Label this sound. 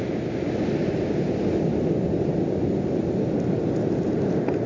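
ocean surf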